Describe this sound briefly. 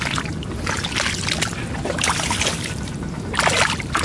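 Shallow water splashing and sloshing in short irregular spells.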